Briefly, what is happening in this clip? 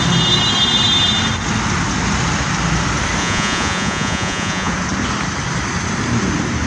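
City street traffic: a steady wash of cars running and passing on a busy road.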